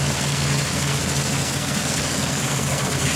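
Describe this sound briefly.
Farmall tractor engine running steadily under load, pulling a grain binder, with the binder's mechanism rattling along over the engine.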